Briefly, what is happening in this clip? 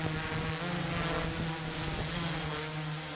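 Small electric motors running with a steady buzzing whine whose pitch shifts slightly now and then, with a thin high whistle above it.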